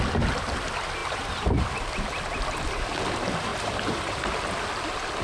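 Shallow river water running and rippling over a gravel bar, with a few dull thumps, the loudest about one and a half seconds in, and a short run of faint high chirps just after two seconds in.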